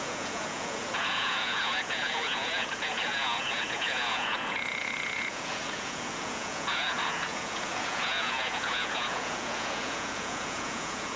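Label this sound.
street ambience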